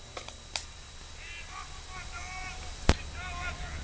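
A single sharp impact of a baseball about three seconds in, such as a pitch popping into a glove or off a bat. Distant players call out across the field before and after it.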